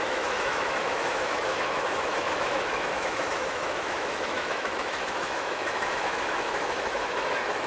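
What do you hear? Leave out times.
Train cars rolling past on the track.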